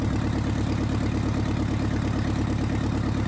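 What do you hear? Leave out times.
Detroit Diesel 8V92 two-stroke V8 idling steadily with its valve covers off.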